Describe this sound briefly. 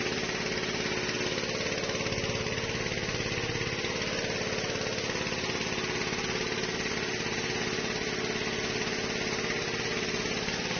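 Small petrol engine driving a pressure sprayer's pump, running steadily under load, with the hiss of the spray from the lance.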